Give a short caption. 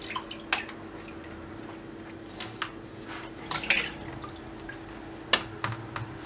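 A water-dampened sheet of dry yufka being laid and pressed down by hand in a round metal baking tray: scattered soft crackles, taps and drips, over a faint steady hum.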